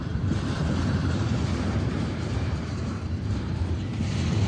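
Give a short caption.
Double-stack intermodal freight cars rolling past at close range.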